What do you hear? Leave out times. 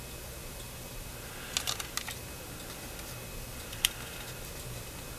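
A few faint, sharp clicks and taps of a diecast model car and its plastic display base being handled, over a low steady room hum.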